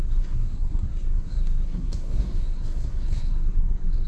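Low steady rumble of an SUV moving slowly as it pulls into a parking spot, with a few short, faint high beeps about halfway through and again near the end.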